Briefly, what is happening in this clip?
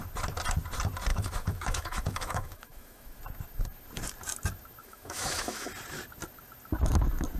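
Close handling noise of a cable connector being fitted to the back of a transceiver: clicks and metallic rattling of the plug and cable.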